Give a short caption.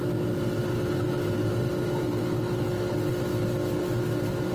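Small lathe running steadily with a pen blank spinning between centres, giving a constant motor whine over a low hum.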